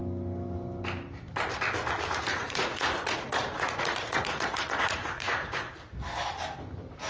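The last held chord of a keyboard piece fades out. About one and a half seconds in, an audience starts clapping and applauds for several seconds, tapering off with a few last claps near the end.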